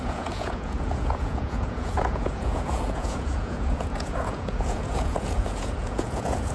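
Handling noise from a Nike Lunar Gato II indoor soccer shoe: its knit upper and lining rustling, with scattered small clicks and taps as hands flex and pull the collar open.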